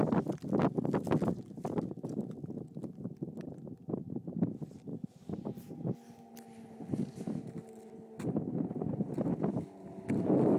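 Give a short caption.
A snowmobile engine some way off, its note falling slowly and steadily in pitch as the sled slows down, with wind buffeting the microphone.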